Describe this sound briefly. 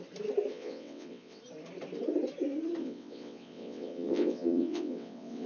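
Domestic pigeons cooing, a steady run of repeated, overlapping low coos.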